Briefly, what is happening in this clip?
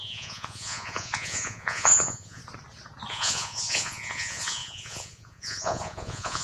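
Macaques making short, high-pitched squeaks and chirps, several of them gliding downward, mixed with scattered light clicks and rustles.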